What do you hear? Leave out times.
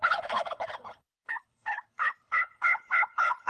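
A string of different animal calls, one after another.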